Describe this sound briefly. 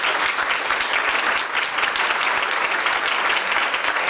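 A small crowd of people applauding steadily, many hands clapping together without a break.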